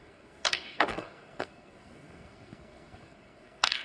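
Sharp clicks of a snooker cue striking the cue ball and the resin balls knocking together: a close pair just over half a second in, the loudest click about a second in, a smaller one shortly after, and another loud click near the end.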